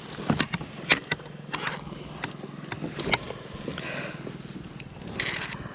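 Irregular sharp knocks and clicks of gear being handled on a plastic pedal kayak, over a steady low drone.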